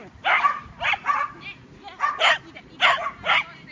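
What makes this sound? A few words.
dog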